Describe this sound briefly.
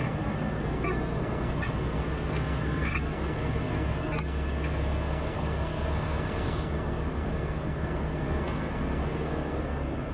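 Heavy diesel tow truck's engine running steadily close by, with highway traffic passing.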